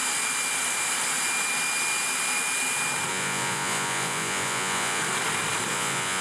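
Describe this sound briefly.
Jet truck's Allison J33 turbojet engine running, a loud steady jet roar.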